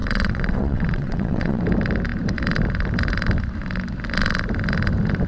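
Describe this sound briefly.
Bicycle rolling along a paved trail: a steady low rumble of tyres and wind on the microphone, with frequent clicks and knocks from the bike.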